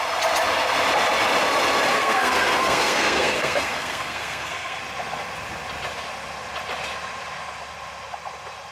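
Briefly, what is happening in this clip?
KiHa 205 single-car diesel railcar passing close by: the sound of its engine and wheels swells quickly.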